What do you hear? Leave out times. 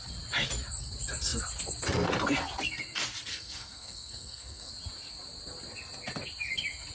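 A steady, high-pitched insect chorus carries on throughout. Over it come scattered clicks and knocks.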